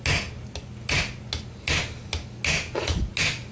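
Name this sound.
carburetor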